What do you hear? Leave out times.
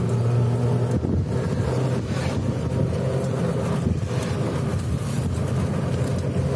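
Engine and road noise of a moving vehicle heard from on board: a steady low engine hum under a constant rushing noise.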